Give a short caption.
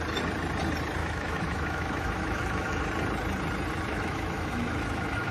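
Forklift engine running steadily as it pushes a flat-pack container house module into a shipping container. A few short knocks are scattered through.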